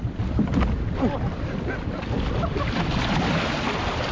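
Wind buffeting the microphone over the wash of sea water, the water hiss growing a little louder about three seconds in.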